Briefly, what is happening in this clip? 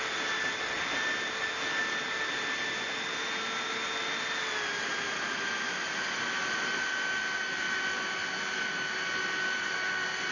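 TBRC Reflex 38 RC airplane's motor and propeller running steadily in flight, a high whine heard from the onboard camera with wind rushing over the microphone.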